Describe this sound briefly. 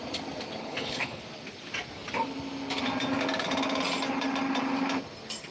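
Electric rebar bending machine bending a bundle of steel bars into stirrups.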